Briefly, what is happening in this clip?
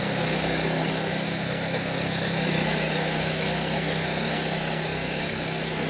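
Small engine running steadily as it drives an alternator converted into an arc welder, its note shifting slightly a few times.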